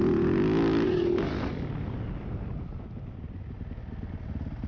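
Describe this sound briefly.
2018 Yamaha YZ450F's single-cylinder four-stroke engine running under throttle on the track, revving up and easing off several times.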